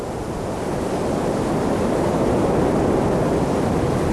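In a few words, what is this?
ambient noise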